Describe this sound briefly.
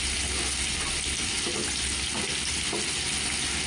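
Oil sizzling steadily as onion and serrano chile fry in a skillet.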